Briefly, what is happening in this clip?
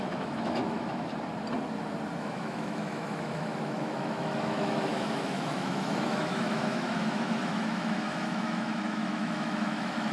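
Kubota SVL75 compact track loader's diesel engine running hard under hydraulic load, its pitch rising and falling several times as it dumps the bucket, drives and digs, with some clatter from the machine.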